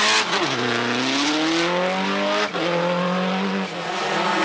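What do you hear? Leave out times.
Subaru Impreza WRC rally car's turbocharged 2.0-litre flat-four engine driven hard.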